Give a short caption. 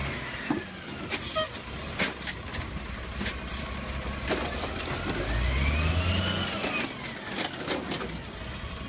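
Automated side-loader garbage truck working: the engine revs up and falls back again and again as the hydraulic arm lifts and dumps recycling bins, with sharp air-brake hisses in between.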